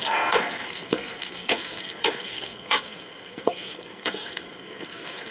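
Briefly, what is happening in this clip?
A wooden spoon scrapes a thick, wet rice pudding mix of rice, milk, eggs and raisins out of a stainless steel pot into a casserole dish, with soft squelching of the rice.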